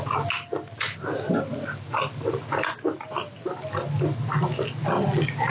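Close-miked eating sounds: wet chewing and lip smacks in quick, irregular clicks as rice and pork are eaten by hand, over a steady low hum.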